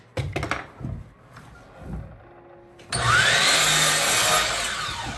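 A few sharp knocks of boards being handled. Then, about two and a half seconds in, a power saw cuts through a board for about two and a half seconds, its whine bending up and back down before it fades.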